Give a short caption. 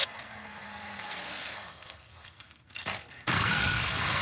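Sur-Ron electric dirt bike riding in wheelies: electric motor whine and drivetrain noise, the pitch rising and falling with the throttle.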